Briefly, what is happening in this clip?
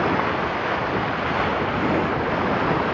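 Steady wind noise buffeting the microphone, mixed with water rushing along the hull of a Laser 2 dinghy planing at about eight knots.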